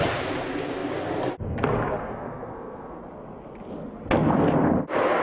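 Skateboard hitting a hard floor: a sharp clack about one and a half seconds in, then a loud landing after a jump down a set of stairs near four and a half seconds in, followed briefly by the wheels rolling.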